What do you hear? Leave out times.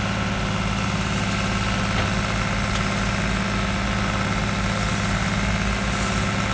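Tractor engine running steadily, driving a Montecor chopper-mixer through its power take-off as it chops vegetables, leaves, branches and straw; an even, unbroken drone with no change in speed.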